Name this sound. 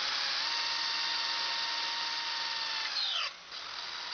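angle grinder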